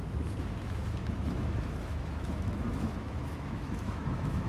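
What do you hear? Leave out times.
City street ambience.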